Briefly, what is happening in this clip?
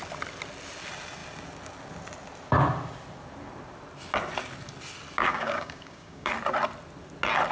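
A creamy liquid is poured into a pot of turkey-berry gravy.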